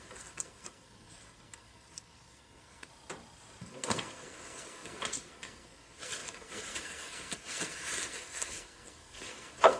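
Scattered clicks and light knocks of parts and tools being handled at an engine, with a stretch of rustling and scraping past the middle and one sharp knock near the end.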